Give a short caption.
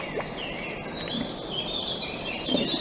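Wild boar eating, with short, uneven chewing noises.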